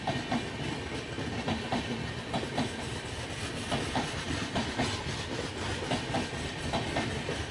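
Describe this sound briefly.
Passenger train coaches rolling past at speed, their wheels clattering over the rail joints in a repeating clickety-clack.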